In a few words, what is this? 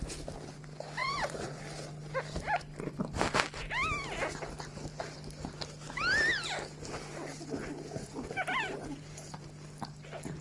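puppy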